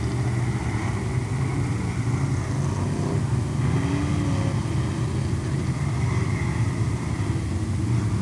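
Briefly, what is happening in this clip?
A field of street stock race cars running together around the oval after the green flag: a steady, dense rumble of many engines at once.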